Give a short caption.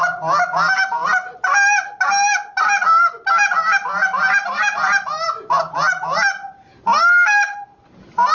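Hand-held goose call blown in a contest routine.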